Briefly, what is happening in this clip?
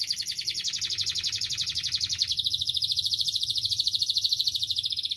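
Domestic canary singing.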